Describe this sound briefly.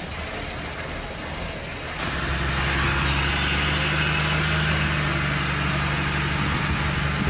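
M1079 LMTV military truck's diesel engine running as the truck drives, a steady low engine note.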